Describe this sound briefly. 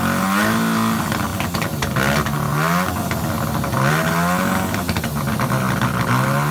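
A Norton café-racer motorcycle's engine running at idle and repeatedly blipped on the throttle. Each rev rises and falls in pitch, about a dozen times, with the steady idle between.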